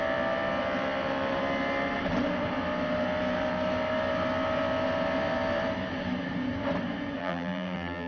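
Audi R8 race car's engine heard from inside the cockpit at full throttle, revs climbing with an upshift into sixth about two seconds in. It then lifts off under hard braking, with downshifts near the end.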